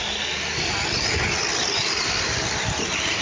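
Radio-controlled model cars racing on a dirt track: a high-pitched motor whine that rises and falls with the throttle, over a steady hiss of tyres and track noise.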